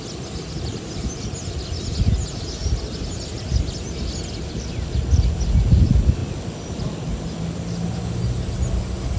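Alsthom diesel-electric locomotive and its passenger coaches running over a railway turnout: a low rumble with irregular wheel knocks, loudest about five and a half seconds in, and a steady engine hum later on. Faint bird chirps above it.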